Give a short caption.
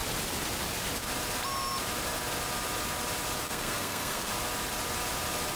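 A shop tool running steadily, giving a continuous hiss with a steady whine.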